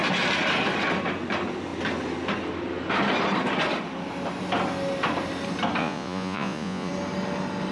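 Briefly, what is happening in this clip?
Scrapyard grapple machine's engine running steadily while its claw grabs and lifts scrap metal out of a small trailer, with repeated metal clanks, knocks and scraping.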